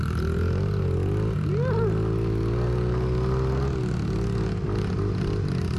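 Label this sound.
motorcycle engine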